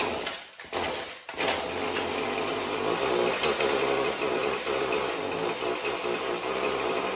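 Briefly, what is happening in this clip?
Stihl two-stroke string trimmer engine starting.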